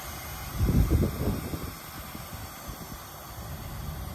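Truck diesel engine idling under a steady hiss, with a short low rumble about a second in.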